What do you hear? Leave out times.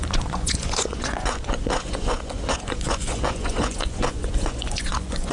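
Close-miked chewing and biting of roast chicken: a quick, uneven run of sharp crunches and mouth clicks.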